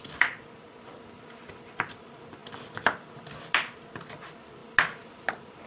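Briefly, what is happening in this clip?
Kitchen knife dicing sweet potato on a plastic cutting board.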